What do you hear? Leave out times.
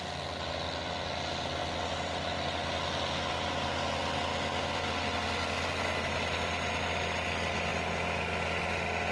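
Sugarcane harvester's diesel engine and cutting machinery running steadily under load with a deep hum, growing louder as the machine comes closer.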